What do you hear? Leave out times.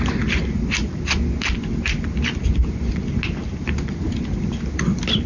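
Small sharp clicks and ticks from a hex driver working tiny bolts out of a 1/24-scale RC crawler's chassis. They come in quick runs with pauses between.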